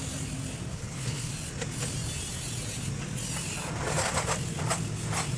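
Mechanical clicking and clanking of hand tools working on metal parts, with a cluster of sharper clicks in the second half, over a steady low hum.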